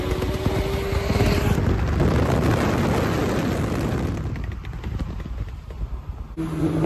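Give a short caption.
Car engine on a hard highway pull: a steady drone.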